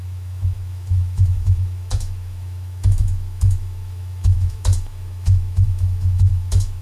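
Computer keyboard being typed on: irregular runs of keystroke clicks starting about half a second in, over a steady low hum.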